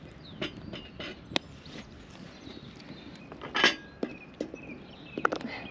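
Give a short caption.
Cast-iron stove-top plate and its removable burner rings clinking and clanking as they are handled, lifted off and set down: a scatter of separate metal knocks, some with a short ring.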